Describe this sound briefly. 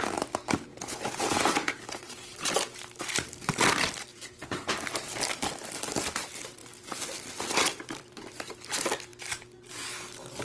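Plastic shrink wrap being cut and torn off a sealed trading-card box and crumpled, and the cardboard box opened: irregular crinkling and tearing with scattered sharp clicks.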